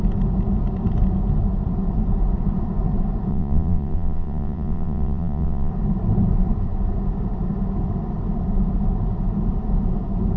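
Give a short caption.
Steady low rumble of a car driving at motorway speed, tyre and engine noise.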